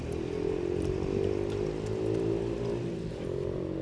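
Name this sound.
engine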